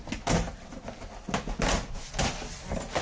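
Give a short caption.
Cardboard shipping box being pulled open by hand: flaps and packing tape rustling, scraping and tearing in irregular bursts, with several sharp rips.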